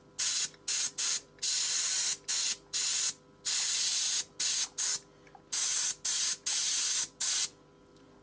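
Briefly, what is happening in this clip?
Airbrush spraying paint in short hissing bursts, the trigger pressed and released over and over.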